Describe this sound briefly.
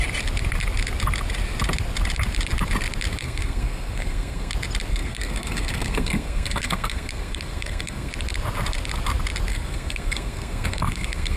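Water splashing and lapping against a fishing kayak's hull, with irregular small clicks and knocks, over a steady low wind rumble on the microphone.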